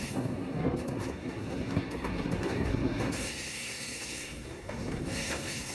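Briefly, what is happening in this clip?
X 2800 diesel railcar running along the line, its wheels rolling on the rails.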